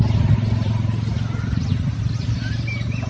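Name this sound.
vehicle engine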